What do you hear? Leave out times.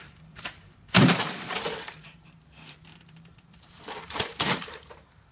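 Thin sheet ice over shallow water being broken: a run of sharp cracks.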